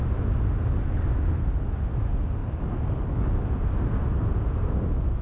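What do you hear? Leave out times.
Strong wind buffeting the camera microphone of a paraglider in flight, a loud steady rushing roar.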